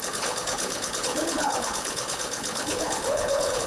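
Black cast-iron domestic sewing machine stitching fabric, its needle mechanism ticking in a fast, even rhythm.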